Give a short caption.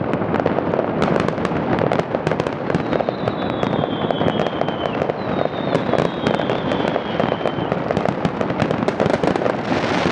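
Many fireworks and firecrackers going off at once: a dense, unbroken crackle of bangs and pops.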